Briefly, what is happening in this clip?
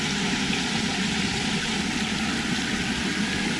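Steady, even rushing background noise with no distinct sounds in it.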